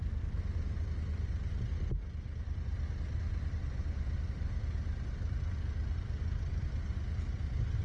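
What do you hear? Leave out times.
Motorcycle under way.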